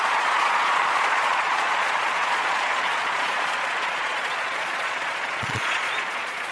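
Crowd applause that swells up at the start and slowly fades out toward the end, with a short whistle near the start and a brief low thump about five and a half seconds in.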